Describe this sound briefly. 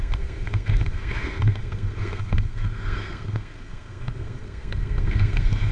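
Snowboard riding down a groomed run: the board's edge scraping and hissing over the snow in swells that come and go with the turns, over a low wind rumble on the microphone.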